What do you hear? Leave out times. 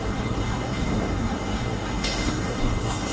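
A metal fork and spoon clinking and scraping against a stainless steel pot.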